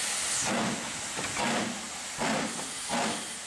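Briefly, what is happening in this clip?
LMS Black Five 4-6-0 No. 45337 pulling away with a train.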